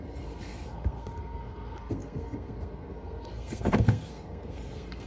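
Hands working at the headlight and its wiring connector through a plastic wheel-well access hole: a few light clicks, then a short burst of rattling and scraping about three and a half seconds in, over a steady background hum.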